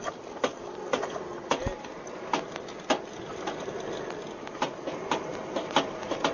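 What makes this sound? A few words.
clicks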